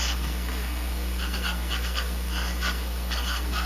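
Felt-tip Sharpie marker writing on paper: a run of short, faint scratchy strokes as a word is printed, over a steady low hum.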